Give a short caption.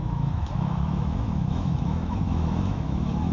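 Off-road racing motorcycles riding past one after another, their engines revving up and down.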